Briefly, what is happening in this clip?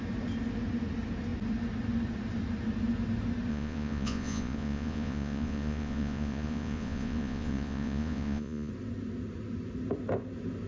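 Kitchen work sounds: occasional light clinks and taps of dishes and utensils over a steady low hum.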